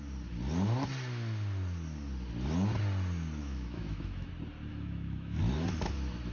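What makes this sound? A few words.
car exhaust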